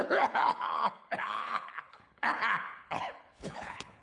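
A man coughing and clearing his throat in several separate bursts, running on from laughter.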